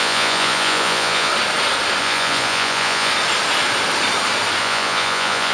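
Märklin HO-scale model train running along the metal track, a steady rolling hiss of small wheels on the rails.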